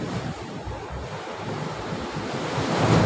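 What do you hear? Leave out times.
Sea waves breaking and washing against shoreline rocks, with wind buffeting the microphone.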